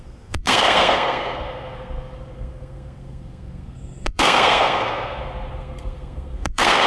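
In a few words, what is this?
pistol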